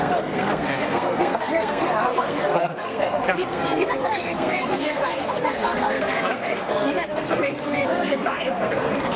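Several people talking at once: overlapping crowd chatter, with no one voice standing clear.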